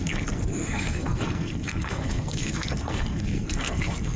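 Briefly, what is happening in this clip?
Barefoot steps wading through the shallow water and mud of a flooded rice paddy, with irregular small splashes. Wind noise on the microphone runs under them as a steady low rumble.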